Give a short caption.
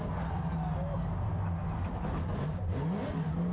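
Drift car's engine heard from inside the cabin, revving hard with its pitch repeatedly climbing and dropping as the throttle is worked, with tires squealing as the car slides.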